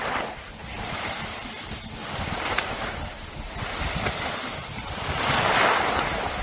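Skis hissing and scraping over wet snow, swelling and easing every second or two as the skier turns, with wind buffeting the camera's microphone.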